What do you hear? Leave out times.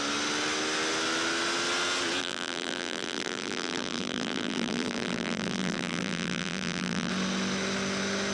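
Aprilia RSV4 Factory's V4 engine pulling hard at speed, heard from on board over a steady rush of wind.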